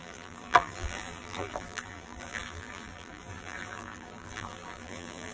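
Chunks of pork frying in lard in a pan to brown, a steady sizzle, with a few sharp knocks of a stirring utensil against the pan, the loudest about half a second in.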